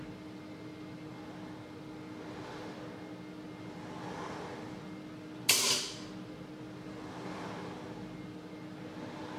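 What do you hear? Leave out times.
Steel table knives clacking against metal as a robot arm's electromagnet picks them up and drops them into a steel cutlery holder.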